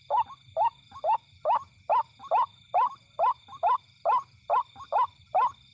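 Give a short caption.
White-breasted waterhen calling.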